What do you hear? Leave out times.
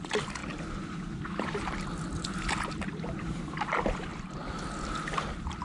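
Stand-up paddleboard paddle stroking through calm lake water.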